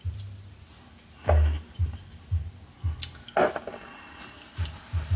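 A beer glass handled and drunk from: soft low thumps, then a sharp knock a little over halfway as the glass is picked up off the table. Near the end come several short, quick gulps as the beer is swallowed.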